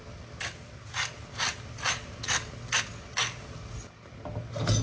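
Pepper mill being twisted over a pan, seven short grinding crunches at about two a second, followed near the end by a louder knock.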